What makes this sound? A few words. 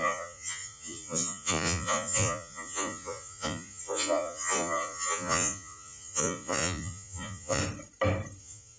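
spatula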